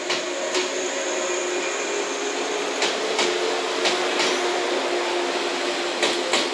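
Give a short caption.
JR West 115 series eight-car electric train running past and pulling away, its wheels clicking over the track joints in repeated clustered groups above a steady low hum.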